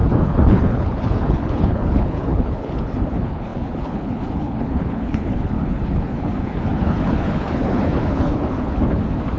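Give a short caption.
Road traffic passing on the bridge beside the walkway, cars swelling and fading now and then, over a steady low rumble of wind on the microphone.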